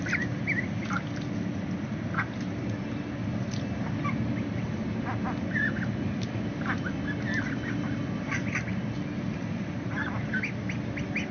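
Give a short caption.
A flock of domestic ducks quacking.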